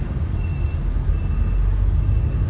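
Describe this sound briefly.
Car interior road noise: a steady low rumble as the car drives in slow traffic.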